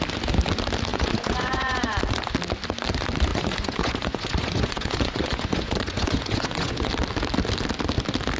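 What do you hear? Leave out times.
Heavy rain pouring down steadily, a dense, even hiss of a summer downpour.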